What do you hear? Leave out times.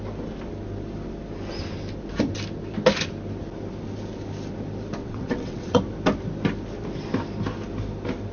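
Scattered light taps and knocks of hands twisting and pressing strips of soft tahini dough on a wooden board.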